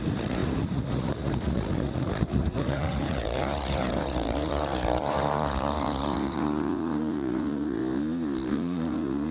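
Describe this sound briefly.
Motocross dirt bike's engine, heard from the rider's helmet, revving up and down continually through corners and straights.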